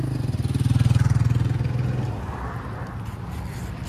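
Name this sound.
vehicle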